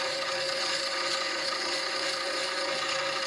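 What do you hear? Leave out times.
8-inch slow-speed (1800 RPM) bench grinder running with a steady hum while a steel bowl gouge is ground against the wheel, giving a continuous hissing grind.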